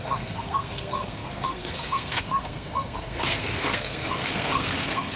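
A white-breasted waterhen's (ruak-ruak) call: one short note repeated evenly, about twice a second. Two short bursts of rustling break in, about two seconds in and again about three and a half seconds in.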